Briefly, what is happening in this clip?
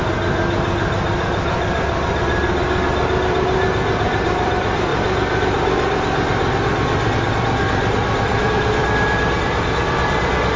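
10D100 two-stroke opposed-piston diesel engine of a 2TE10M locomotive running, heard inside its engine room.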